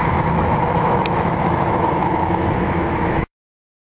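Steady engine rumble, like a motor vehicle running, that cuts off abruptly about three and a half seconds in.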